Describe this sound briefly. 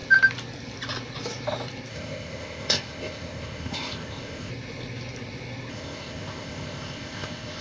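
Spoons and forks clinking and scraping against plates as people eat, in scattered single clinks, over a steady low hum.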